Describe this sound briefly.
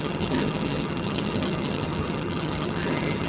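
A steady, low machine hum that does not change.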